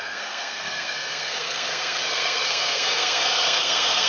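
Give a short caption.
Three-spindle CNC wood router running.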